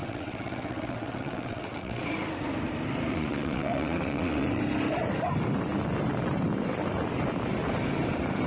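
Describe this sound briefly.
Motorcycle engine running while riding, with steady road noise.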